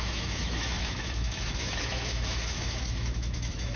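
Busy retail store background noise: a steady low hum and hiss with a few faint clicks and rattles.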